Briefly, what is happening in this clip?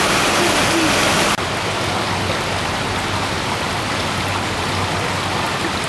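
Water of a small stream splashing over low rocky cascades, a steady rushing hiss.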